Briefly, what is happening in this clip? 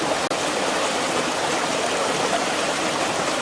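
Small stream running steadily under a wooden footbridge, a continuous rush of water.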